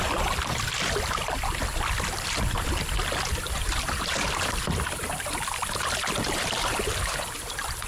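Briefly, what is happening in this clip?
Kayak paddling: double-bladed paddle strokes dipping and splashing in the river.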